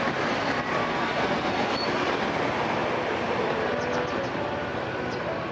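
Steady rushing road and wind noise while riding a motorbike through city traffic.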